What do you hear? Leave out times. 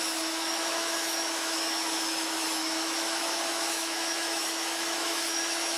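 Electric angle grinder with an abrasive disc running at a steady speed, grinding the rusted steel of a forged broadaxe head: a steady motor whine over the hiss of the disc on metal.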